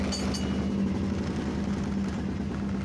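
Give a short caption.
A fishing boat's diesel engine running with a fast, steady chugging.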